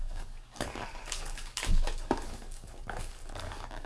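Cardboard trading-card box and cards being handled and opened: rustling and scraping with a few sharp taps and knocks, the loudest about two seconds in.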